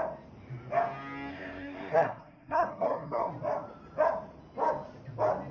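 A dog barking over and over, about two barks a second, with one long steady note in the middle.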